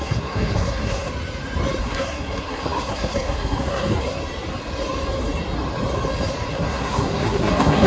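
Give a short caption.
Freight train cars rolling past close by: a steady rumble of steel wheels on rail with clattering over the joints.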